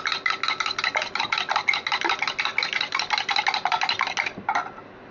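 Metal whisk beating raw eggs in a glass measuring jug, a rapid even clinking of metal against glass at about eight strokes a second. It stops about four seconds in.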